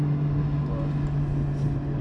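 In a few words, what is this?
boat motor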